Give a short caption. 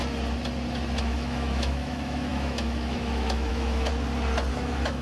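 Skid steer engine running steadily, heard from the operator's seat in the cab, with scattered clicks and rattles from the machine as it works.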